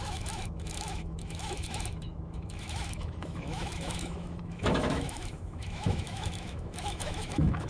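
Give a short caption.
Baitcasting reel being cranked while reeling in a hooked fish.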